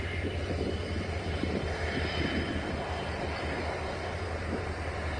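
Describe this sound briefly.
Diesel locomotive 64-1000-0 running with a steady low engine drone as it rolls slowly during shunting.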